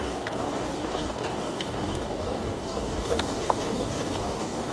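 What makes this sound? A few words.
ambience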